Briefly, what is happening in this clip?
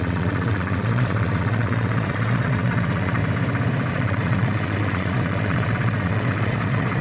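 Engine-driven rice threshing machine running steadily while rice stalks are fed into its spinning drum.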